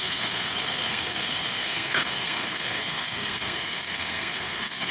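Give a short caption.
Oxy-propane torch with a six-flame head hissing steadily while brazing a steel plate.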